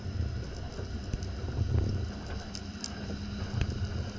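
Muffled underwater noise picked up by a GoPro in its waterproof housing: a steady low rumble with scattered sharp clicks.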